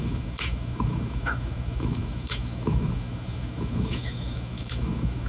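Pet nail clippers snipping through a cat's claws: three sharp clicks about two seconds apart, the last a quick double.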